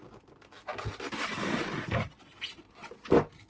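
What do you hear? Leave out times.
Packaging being handled: a foam insert scrapes and slides out of the box with rustling.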